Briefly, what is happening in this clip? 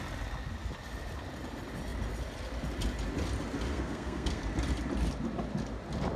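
Single-car tram passing close by, its wheels rumbling and clicking sharply over the rail joints and crossings of a track junction, with a faint high squeal as it takes the curve.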